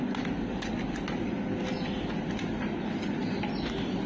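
Footsteps climbing stone stairs: a handful of sharp, irregular taps over a steady low rumble of outdoor ambience and handling.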